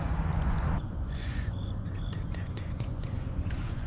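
Insects keep up a steady high-pitched chorus, with a few short chirps in the middle, over a low steady rumble.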